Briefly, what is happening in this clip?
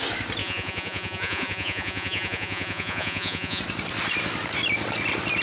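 Old single-cylinder Petter diesel engine running faintly and steadily with a fast, even beat, while birds chirp.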